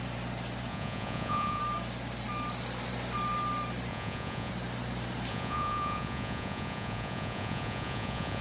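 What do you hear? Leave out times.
Roots RD 180 ride-on power sweeper running steadily with its hopper raised in high-dump position.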